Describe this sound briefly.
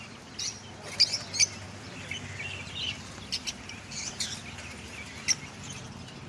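A flock of caged African lovebirds, mostly Fischer's lovebirds, giving short, sharp, high chirps in scattered bursts.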